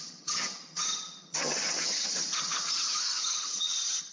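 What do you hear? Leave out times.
Compressed-air blow gun hissing in many short, rapid blasts as it blows debris out of a wheel hub's bolt holes.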